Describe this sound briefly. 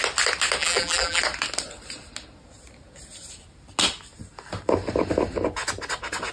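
Posca acrylic paint marker being shaken.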